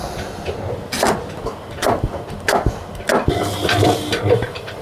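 Knife chopping leek on a cutting board: a row of sharp chops, about one every half second.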